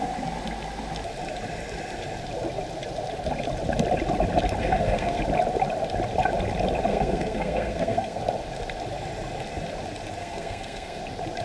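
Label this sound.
scuba bubbles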